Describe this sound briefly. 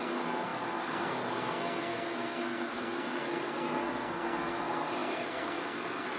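Hoover Legacy WidePath upright vacuum, fitted with a Hoover Breathe Easy motor, switched on.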